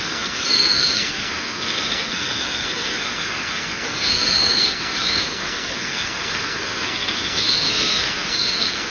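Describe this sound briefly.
Outdoor field ambience.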